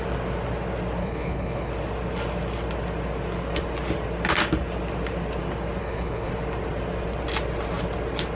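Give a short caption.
Plastic opening picks and a thin pry card being worked into the edge of an iPad Pro's glued display assembly: scattered light clicks and taps, with one louder short scrape late on, over a steady low hum.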